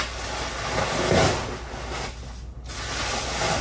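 Plastic bubble wrap rustling and crinkling as it is handled and put away, with one sharp knock about a second in.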